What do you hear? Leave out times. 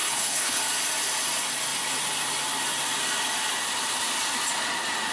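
Automated log sawmill running and sawing through a log: a continuous loud mechanical noise with a steady high whine held at one pitch.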